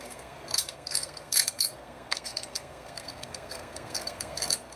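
Small metal Allen key clicking and tapping against the metal muffler and exhaust screws of an Enya 60XF model glow engine as the screws are worked loose: about a dozen short, sharp metallic clicks at uneven intervals.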